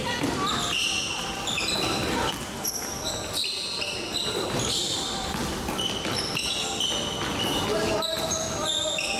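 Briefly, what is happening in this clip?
A basketball bouncing on a wooden gym floor during a game, with sneakers squeaking in short high-pitched chirps and players calling out. All of it echoes around a large gym hall.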